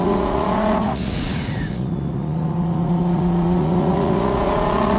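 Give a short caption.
Nissan GT-R R35's twin-turbo V6 pulling hard, its note climbing in pitch through long stretches of acceleration with a faint rising turbo whistle.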